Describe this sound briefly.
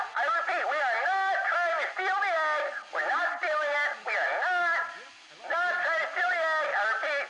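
A person's high-pitched wordless vocalizing: calls that rise and fall in pitch, broken by short pauses.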